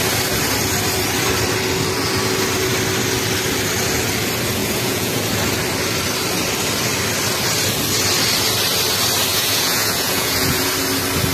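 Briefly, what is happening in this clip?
Battery-powered portable sprayer's pump running while its lance sprays a water jet onto solar panels: a steady spray hiss over a low motor hum.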